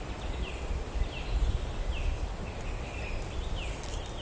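A small bird calling over and over: a short, high falling note repeated about every two-thirds of a second, over a low rumbling noise.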